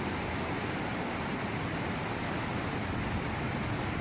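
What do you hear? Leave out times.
Marmore Falls' steady roar of falling water.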